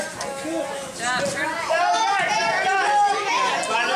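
Indistinct chatter: several voices talking, with no clear words.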